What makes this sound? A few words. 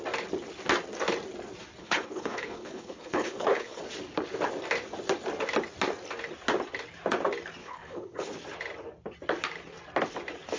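hockey puck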